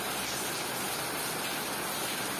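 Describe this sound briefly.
Steady rain falling, with scattered sharper ticks of drops striking a nearby surface.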